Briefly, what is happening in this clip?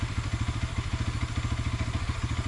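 Bajaj Pulsar NS200 BS6's single-cylinder engine idling steadily in gear, turning the rear wheel and drive chain.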